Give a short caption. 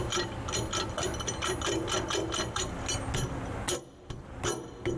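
Prater MM5 Megamill's steel hammer-mill rotor clinking and knocking, metal on metal, as it is wiggled and pushed by hand onto its shaft.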